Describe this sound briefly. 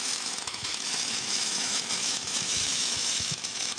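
A KUKA welding robot's MIG torch welding steel tube, its arc crackling and spitting spatter in a dense, steady crackle.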